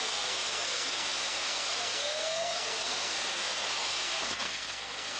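Ground-firework spinning wheel and spark fountains burning with a steady rushing hiss. Near the end the hiss dips a little and a few sharp cracks come through.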